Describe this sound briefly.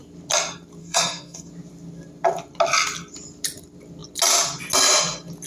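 Metal fork clinking and scraping against a glass bowl during a meal, in sharp, scattered clicks.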